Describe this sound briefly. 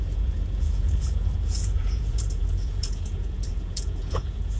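Car cabin noise while driving slowly over a broken old road: a steady low rumble of engine and tyres with scattered light ticks and rattles.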